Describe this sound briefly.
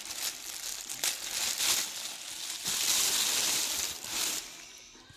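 Thin plastic garbage bag rustling and crinkling as hands handle and open it, with sharp crackles of the plastic.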